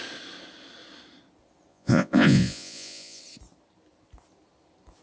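A man clearing his throat: two short, rough bursts about one and a half seconds in, the second falling in pitch, after a faint breath in.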